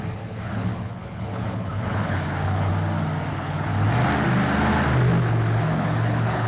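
The Cyclops monster truck's engine revving as the truck drives and turns across the dirt. It gets louder about one and a half seconds in and again about three and a half seconds in.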